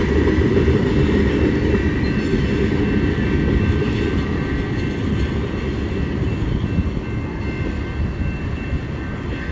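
Rear cars of a long mixed freight train rolling past on the rails and receding, a steady rumble that slowly fades. A few thin, steady high tones ring over the rumble.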